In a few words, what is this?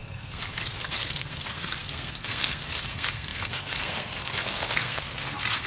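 footsteps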